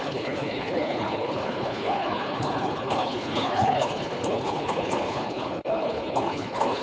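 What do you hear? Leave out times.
Football stadium sound on a match broadcast: short shouted calls from players on the pitch over a steady background murmur.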